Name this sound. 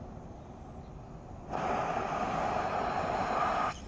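cutting torch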